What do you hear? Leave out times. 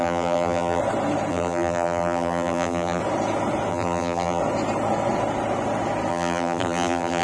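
Diesel engine of a JCB 3DX backhoe loader running steadily under working load as its backhoe digs and swings soil over to a tractor trolley.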